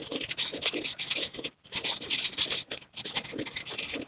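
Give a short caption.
Net yarn rubbing and rustling against a cardboard paper-towel tube as it is wound on by hand.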